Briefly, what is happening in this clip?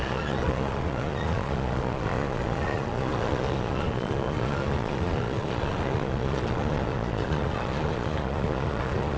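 Covered hopper cars of a freight train rolling over a steel trestle: a steady rumble of steel wheels on rail with scattered clicks from the rail joints.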